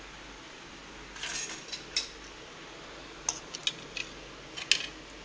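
Steady hum of a fan, with a short scrape about a second in and then a few light, sharp clinks of a metal utensil against a plate as sliced bread is handled.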